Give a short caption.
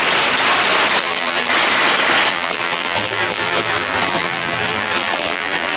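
Audience applauding.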